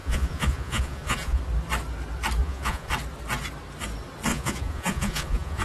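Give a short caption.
Felting needle stabbing wool into a foam pad: a long run of quick, scratchy pokes in irregular bursts, with short pauses between them.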